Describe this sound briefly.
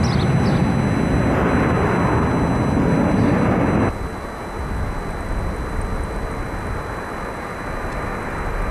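Airbus Beluga XL's two Rolls-Royce Trent 700 turbofans at takeoff thrust as the aircraft climbs out, a loud jet rumble.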